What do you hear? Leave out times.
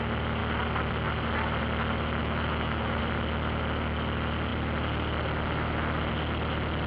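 Light airplane's engine and propeller running steadily in cruise, heard from inside the cabin as an even drone with a rush of air over it.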